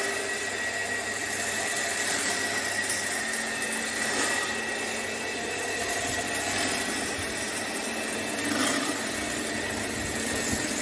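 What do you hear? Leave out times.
Electric-motor-driven kachi ghani oil press running steadily, its pestle turning and grinding oilseed paste in the bowl, with a steady low hum and a thin high whine.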